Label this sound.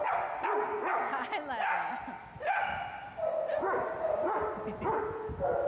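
dog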